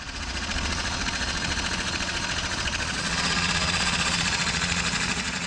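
Corded Milwaukee electric metal shear running and cutting through sheet metal: a steady motor whir with a fast, even chatter from the reciprocating blade as it trims a strip off along a marked line. It swells slightly partway through and eases off near the end.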